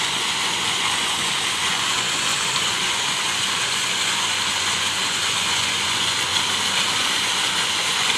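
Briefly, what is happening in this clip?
A multi-jet water fountain's vertical jets splashing steadily into the basin.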